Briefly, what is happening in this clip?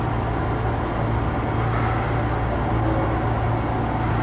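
Steady cabin noise of an Osaka Metro 25 series subway train.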